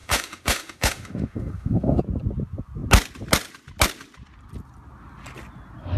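Benelli Super Black Eagle II 12-gauge semi-automatic shotgun fired in quick strings at a flurry of clay targets: four shots in just over a second, then three more about two seconds later, with a rumbling tail after the first string. A low rumble begins near the end.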